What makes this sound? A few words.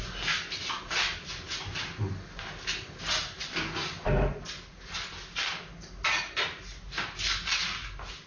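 kitchenware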